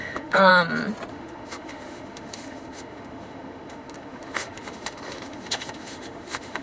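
Small cardboard blind box being opened by hand: scattered clicks, scrapes and rustles as the end flap is pried and the packaging pulled. A brief vocal sound from the person comes about half a second in.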